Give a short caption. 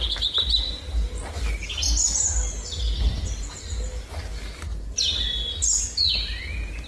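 Small birds chirping and calling in quick, high-pitched notes.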